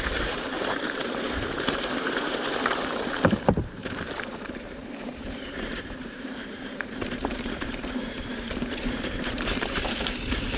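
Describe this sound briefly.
Mountain bike (a Giant Trance) riding a dirt singletrack trail, with tyres rolling over the ground and the bike rattling over rough ground.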